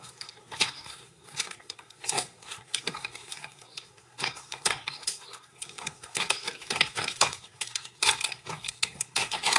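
Screwdrivers prying and scraping at the metal housing of a demolition hammer held in a vise: irregular clicks, taps and scrapes of metal on metal as the casing is worked loose.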